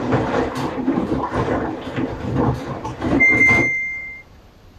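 Samsung AddWash front-loading washing machine turning its drum with laundry tumbling inside. A little over three seconds in, the control panel gives one steady beep about a second long, and the drum sound stops soon after.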